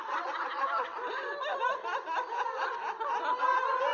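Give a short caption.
A group of women laughing together without a break, many voices overlapping: the deliberate, sustained group laughter of a laughter yoga exercise.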